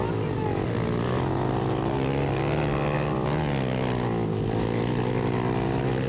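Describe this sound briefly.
Pitbike's small single-cylinder engine heard close up from the bike, revving up and down again and again as the rider accelerates, shifts and rolls off through the turns, with wind noise on the microphone.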